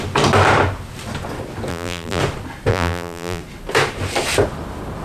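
A handful of irregular light knocks and rustles from household handling, as damp laundry is lifted out of a top-loading washing machine, with one longer rustle about half a second in.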